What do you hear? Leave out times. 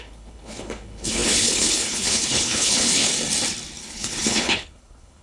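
Battery-and-magnet electric train in a bare copper wire coil.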